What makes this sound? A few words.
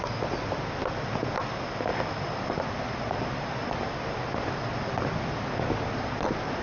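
footsteps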